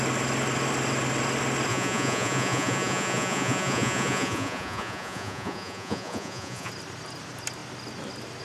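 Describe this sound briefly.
Car running with its new Michelin Endurance XT wiper blades sweeping a wet windshield, a steady hum with a little squeak from the blades.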